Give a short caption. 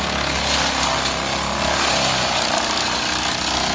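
Engines of a Vermeer BC1500 brush chipper and a Vermeer stand-on tracked mini skid steer running steadily and loudly, with the chipper taking in spruce branches.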